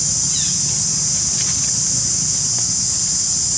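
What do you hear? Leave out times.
Steady high-pitched insect chorus, with a low steady hum underneath and a few short faint chirps.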